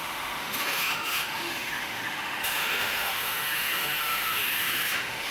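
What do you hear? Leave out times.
Handheld rotary nail grinder (Dremel) whirring while grinding a dog's nails; its pitch sags and recovers several times as it is pressed to the nail and eased off.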